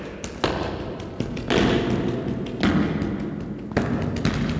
Maribor, Koroska cesta, Vinarjski potok - Jamming with location / another triggering acoustics session
No artificial processing, just playing with interesting naturally occuring echoes of a sub street passage. Part II - more stomping.
15 August 2012, ~23:00